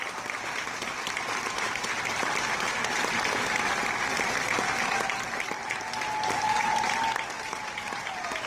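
Audience applauding a children's choir, many hands clapping in a steady, dense patter.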